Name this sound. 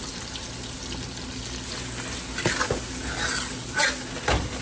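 frying pan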